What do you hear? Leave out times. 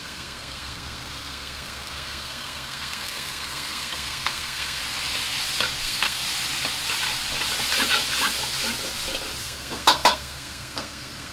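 Stir-frying in a wok over a high gas flame: steady sizzling over the burner's hum.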